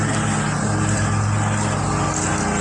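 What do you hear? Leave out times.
Lawn mower engine running with a low, steady drone.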